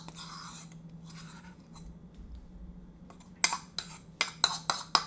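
A spoon scraping thick red chili sauce out of a bowl, a rasping scrape over the first couple of seconds, then a quick run of about eight sharp clicks of the spoon against the bowl in the second half.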